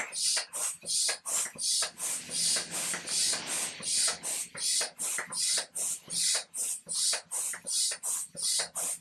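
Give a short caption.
Hand-operated vacuum pump drawing air out of a full body vacuum splint.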